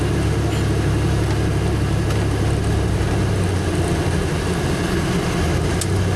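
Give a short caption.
Vehicle engine and road noise heard from inside the cabin while driving: a steady low drone that shifts up and down in pitch several times.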